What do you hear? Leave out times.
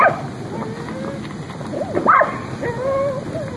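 An animal whining.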